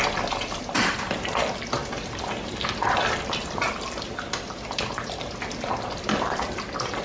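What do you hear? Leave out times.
A slotted plastic spoon stirring a thick, simmering okra stew in a stainless steel pot: wet sloshing and bubbling, with a few sharp knocks of the spoon against the pot.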